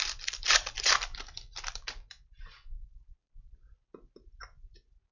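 Foil wrapper of a Panini Recon basketball card pack being torn open, a rapid run of crinkling crackles for about two and a half seconds, then a few soft clicks as the cards are slid out and handled.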